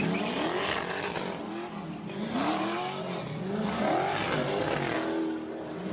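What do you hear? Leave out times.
Cars doing donuts and burnouts: engines revving up and down again and again over continuous tyre squeal.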